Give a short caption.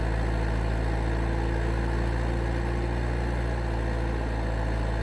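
A heavy engine idling steadily with a low, even hum.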